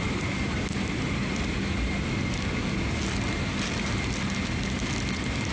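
Steady Boeing 777 cabin background noise: an even hiss with a constant low hum, and a single light click about a second in.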